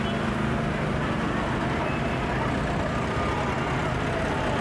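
Several tractors driving past, their engines running steadily.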